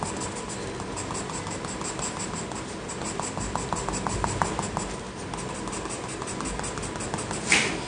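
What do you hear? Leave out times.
Coloured pencil shading on paper: faint, quick scratching strokes in an even rhythm.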